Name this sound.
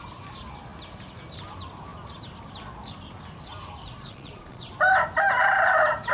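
rooster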